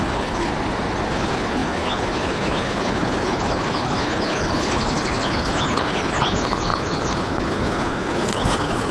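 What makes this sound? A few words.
outdoor ambience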